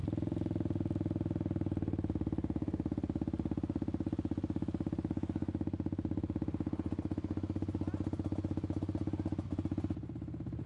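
Kawasaki Ninja motorcycle engine idling steadily with an even, rapid pulsing after the throttle is closed. It drops quieter about ten seconds in.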